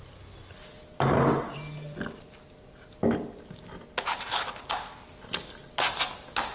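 Kitchen utensils being handled. About a second in there is a loud clunk with a short ring, followed by scattered knocks and clatter of wood and crockery.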